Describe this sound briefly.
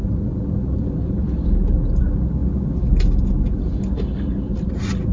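Steady low rumble inside a car, with faint chewing and a few soft clicks as a cheeseburger and fries are eaten from a takeout box.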